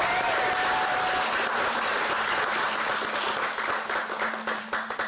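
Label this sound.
audience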